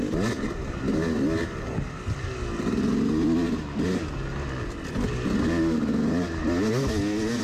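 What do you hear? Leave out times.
Yamaha 250 two-stroke dirt bike engine running under way, its pitch rising and falling again and again as the throttle is opened and closed.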